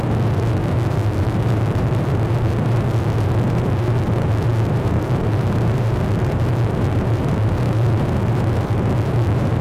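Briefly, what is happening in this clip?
A loud, unchanging wall of dense noise with a strong low hum, holding steady with no breaks or changes in pitch.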